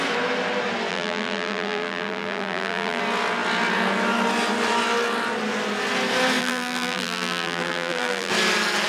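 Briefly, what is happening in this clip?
Several short-track stock cars racing laps on an asphalt oval. Their overlapping engine notes waver as the cars run through the corners and swell and fade as they come past.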